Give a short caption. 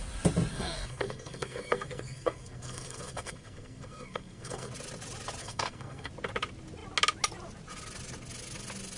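Sandpaper rubbing by hand on the planed edge of a small piece of wood, in short irregular strokes with a few sharper knocks of the piece against the bench.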